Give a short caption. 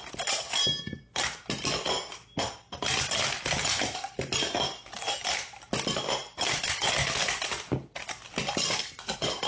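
Stainless steel Super Stacks sport-stacking cups clattering loudly in quick flurries of metal-on-metal clanks as they are stacked up and down through a speed-stacking cycle, like pots and pans banging together.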